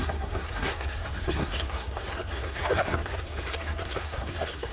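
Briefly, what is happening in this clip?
Two-week-old golden retriever puppies nursing, with small squeaks and suckling clicks scattered throughout, while the golden retriever mother pants.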